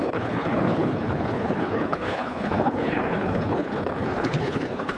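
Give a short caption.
Skateboard wheels rolling and carving around a wooden bowl in a continuous rumble, broken by a few sharp knocks.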